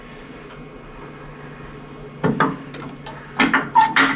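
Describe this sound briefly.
Metal clanks and knocks from setting up a wood lathe.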